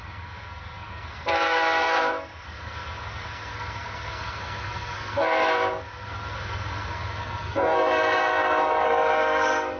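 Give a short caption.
BNSF diesel freight locomotive's multi-note air horn sounding the long-long-short-long grade-crossing warning.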